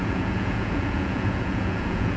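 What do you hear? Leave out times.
Steady road and engine noise of a car driving on an expressway, heard from inside the cabin: a continuous rush of tyre and wind noise over a low engine hum.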